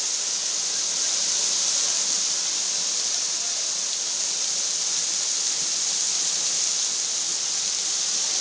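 Waterfall pouring into a pool: a steady, hissing rush of falling water.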